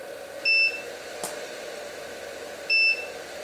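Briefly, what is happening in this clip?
Studio monolight flashing repeatedly at full power on battery and inverter power.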